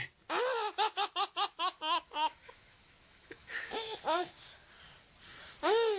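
Infant laughing hard: a quick run of short, pitched laugh pulses about half a second in, a few more around the middle, and a longer high-pitched laugh near the end.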